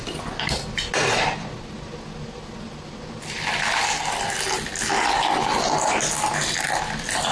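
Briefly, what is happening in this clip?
Small plastic pellets poured from a plastic bag into a plastic bowl, rattling and clicking as they fall, along with bag rustling. After a short pause, hot water is poured from a steel pot into the bowl over the pellets.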